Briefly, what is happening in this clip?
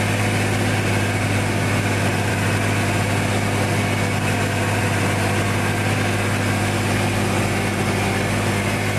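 Fiatagri Winner F130 DT tractor's diesel engine running steadily as the tractor drives across a field, heard from inside the cab with the front window open.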